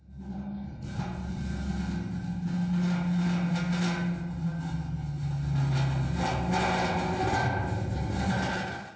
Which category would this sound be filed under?
Sound effects > Other